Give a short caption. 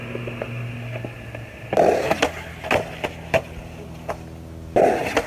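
Skateboard on concrete: four bursts of sharp clacks and knocks from the board popping and landing, with the low rumble of the wheels rolling between them.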